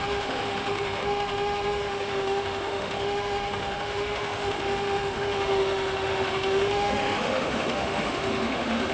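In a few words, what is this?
toy motor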